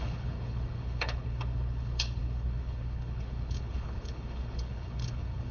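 A 9/16 wrench working a bolt on a tractor's clutch inspection cover: a few sharp metallic clicks, then four evenly spaced about half a second apart near the end, over a steady low rumble.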